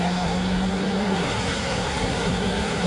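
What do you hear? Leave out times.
Mercedes Formula 1 car's 1.6-litre turbo V6 heard onboard, running at steady, held-down revs as a pitched drone.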